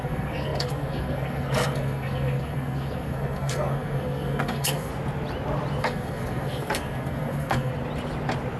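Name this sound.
metalwork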